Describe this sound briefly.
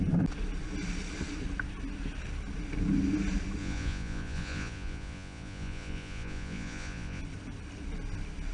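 Wind buffeting the microphone and water rushing and splashing along the hull of a sailboat heeled hard under sail in a strong breeze.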